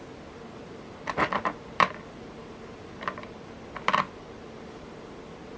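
Small hard clicks of metal beads and lava stone beads knocking against each other and the tabletop as they are picked up and threaded onto a needle: a quick run of clicks about a second in, a single sharp click at two seconds, and a few more around three and four seconds.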